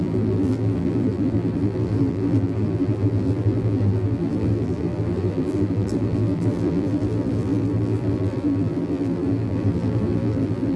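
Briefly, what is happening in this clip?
Steady low rumble inside the cabin of an Airbus A350-900 taxiing, its Rolls-Royce Trent XWB engines at idle, with a faint steady hum.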